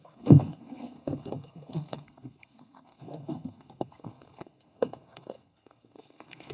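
Irregular knocks, thumps and clatter from things being handled in a wooden boat, the loudest about half a second in.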